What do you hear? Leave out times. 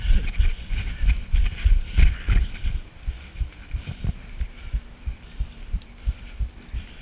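Irregular low thumps and rumble from a body-worn action camera jostled as its wearer moves about, with scattered clicks and a faint steady hum in the background.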